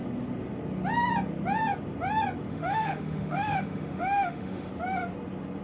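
Baby macaque giving a run of seven short, high coo calls, each rising then falling in pitch, about one every two-thirds of a second. They begin about a second in and grow fainter toward the end.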